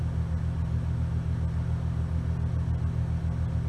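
A steady low hum with a fast, even pulsing in its lowest part and faint hiss above it.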